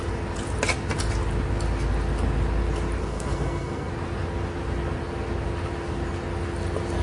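Steady low rumble with a constant hum underneath, and a few faint clicks about half a second in.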